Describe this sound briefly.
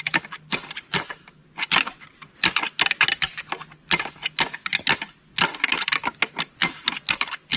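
Rattling antlers.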